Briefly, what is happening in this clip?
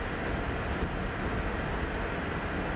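Freight train of covered hopper cars rolling steadily past: a continuous rumble of steel wheels on rail, heard from inside a car.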